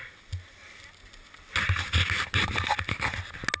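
A dense run of scraping and knocking noises close to the microphone, starting a little under two seconds in and ending with one sharp knock near the end, as ski gear is handled near the camera.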